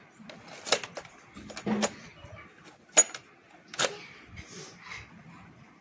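Sharp plastic clicks and clacks from a Philips RM 170 mono cassette recorder being handled: the cassette door and a tape being put in and snapped shut, and the tape-function keys pressed. About half a dozen separate clicks, the loudest a little past the middle.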